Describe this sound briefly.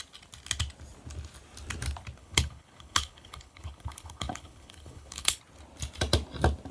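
Irregular small plastic clicks and taps as the joints and panels of a Transformers Studio Series Jazz figure are folded and snapped from robot mode into its car mode, with soft handling knocks.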